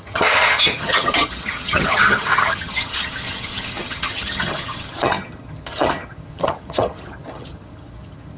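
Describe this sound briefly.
Dishes, chopsticks and glasses clinking and clattering as they are cleared and stacked, in quick irregular knocks.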